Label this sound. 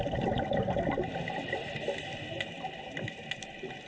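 air bubbles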